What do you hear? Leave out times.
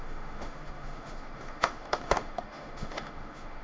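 Hands unwrapping and handling trading cards in hard clear plastic cases.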